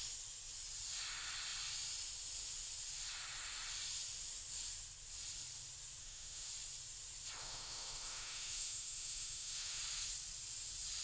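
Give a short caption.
Airbrush hissing with compressed air as it sprays paint, steady with small dips as the trigger is eased.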